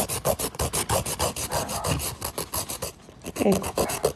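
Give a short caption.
A 100/180 nail file rasping back and forth across a gel fingernail in rapid, even strokes, shortening the nail.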